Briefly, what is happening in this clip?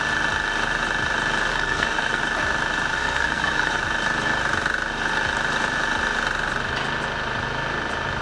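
Small engine of a portable petrol generator running steadily.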